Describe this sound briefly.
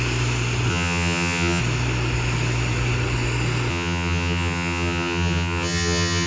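TIG welding arc making a steady low buzz with a hiss above it while laying a fill pass on a steel pipe-to-flange joint at about 190 amps.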